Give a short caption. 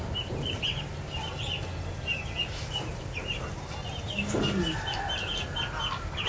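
Birds chirping in rapid trains of short high notes throughout, with a few lower calls and several sharp clicks.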